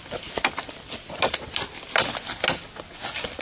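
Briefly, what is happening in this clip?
Wood being chopped by hand with a blade.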